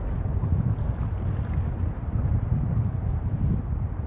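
Wind buffeting the microphone: a gusting low rumble that rises and falls unevenly.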